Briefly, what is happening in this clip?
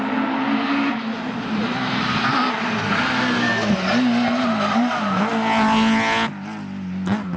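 Rally car engines revving hard on a tarmac stage, climbing through the gears and dropping on the lift-off and braking, one car after another.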